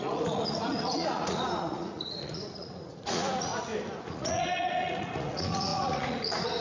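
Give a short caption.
Basketball being dribbled and bounced on a wooden gym floor during a game, with players' voices calling out, all echoing in a large hall.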